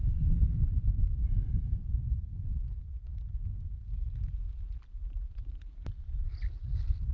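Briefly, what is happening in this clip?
Heavy low rumble of wind buffeting the microphone.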